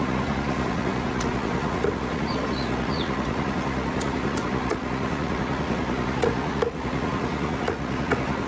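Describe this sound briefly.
Large meat cleaver chopping raw chickens into pieces on a thick wooden chopping block: sharp knocks at irregular intervals, sometimes several in quick succession, over a steady background hum.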